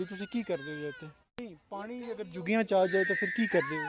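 People talking, with a sudden short drop-out and a click about one and a half seconds in. Near the end a high-pitched voice holds one drawn-out note, then slides down.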